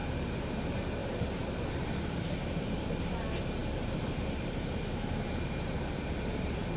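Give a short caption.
Inside a moving NABI 416.15 diesel transit bus.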